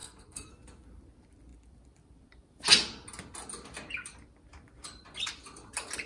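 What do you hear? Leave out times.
Budgerigars' wings flapping: several short flurries as the birds take off and fly about.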